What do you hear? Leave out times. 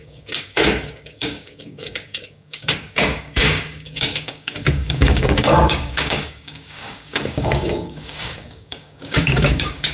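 Irregular clicking and knocking.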